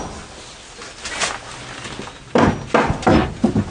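Claw hammer striking pallet wood: one sharp knock right at the start, a faint one just over a second in, then a quick run of four or five knocks about two and a half seconds in.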